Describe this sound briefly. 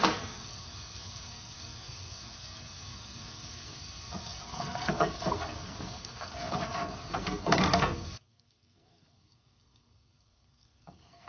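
Onions and carrot chunks sizzling in oil in a deep skillet, browning over raised heat, with a spatula stirring and scraping them and now and then knocking against the pan.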